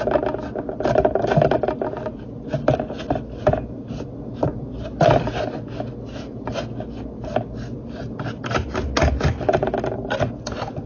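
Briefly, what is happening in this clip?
Paintbrush rubbing and dabbing against a thin plastic bottle, with the plastic scratching and clicking as it is handled.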